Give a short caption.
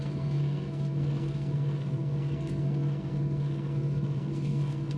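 Steady cabin drone of a taxiing Airbus A320, heard from a seat over the wing: the jet engines running at taxi power under an even low hum with a few constant higher tones.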